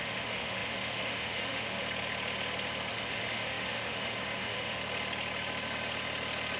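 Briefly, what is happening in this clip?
Kubota BX2380 compact tractor's three-cylinder diesel engine running steadily at a low idle-like speed.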